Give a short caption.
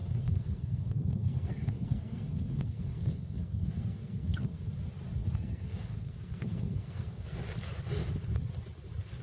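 Wind buffeting the microphone: a low rumble that rises and falls in gusts.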